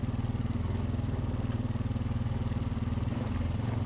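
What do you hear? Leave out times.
Four-wheeler (ATV) engine running steadily while riding.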